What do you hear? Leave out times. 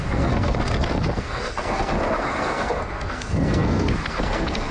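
Wind buffeting an action camera's microphone on a fast mountain-bike descent, over the rush of knobby tyres on a dirt singletrack and the rattle of the bike over bumps. The sound surges and dips with the speed.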